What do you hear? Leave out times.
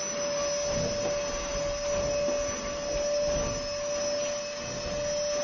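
A motor starting up and running steadily: a constant whine over a rushing hiss, with scattered knocks and handling sounds.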